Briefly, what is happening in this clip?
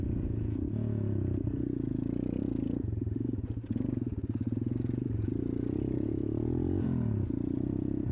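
Dirt bike engine running on a newly fitted carburetor, its speed changing a few times.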